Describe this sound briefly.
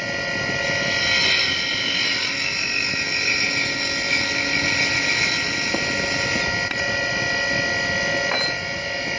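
Wood lathe running, a steady machine hum with several high held tones, as a flat metal form tool scrapes the profile into the spinning wooden spindle.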